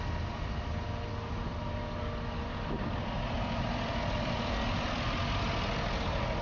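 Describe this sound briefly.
Fendt 828 Vario's 6.1-litre six-cylinder diesel idling steadily with a deep rumble.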